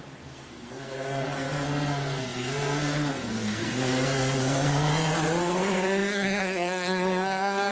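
Peugeot 208 rally car engine at speed, growing louder from about a second in. Its note drops briefly about three seconds in as the driver comes off the throttle, then climbs steadily as the car accelerates hard.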